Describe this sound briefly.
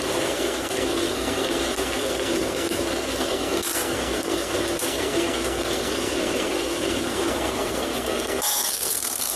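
Metal hand-held idiyappam (string hopper) press being loaded and squeezed: a few sharp clicks.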